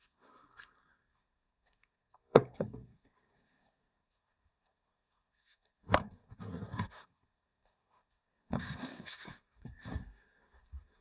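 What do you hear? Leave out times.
An aerosol can sprayed in several short spurts at close range onto a mesh sneaker. There is a soft hiss early.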